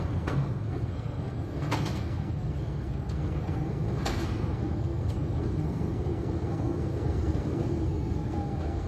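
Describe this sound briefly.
Mail Rail's small narrow-gauge passenger train running through its underground tunnels: a loud, steady rumble of wheels on rail.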